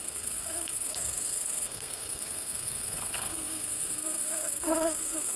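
Meadow insects chirring in a steady, high, fast-pulsing drone. A flying insect buzzes close by now and then, loudest about five seconds in, with a few faint clicks.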